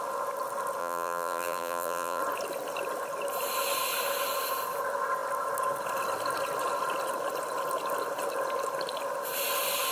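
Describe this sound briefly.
Scuba diver breathing through a regulator underwater.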